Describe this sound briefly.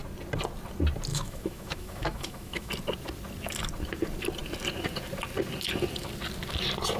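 A person chewing and biting food close to the microphone, a run of small wet mouth clicks and smacks.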